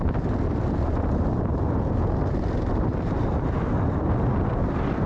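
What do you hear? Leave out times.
Kawasaki KLR650's single-cylinder engine running steadily while riding, under heavy wind noise on the microphone.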